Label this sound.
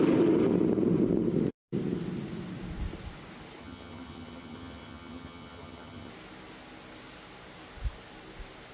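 noise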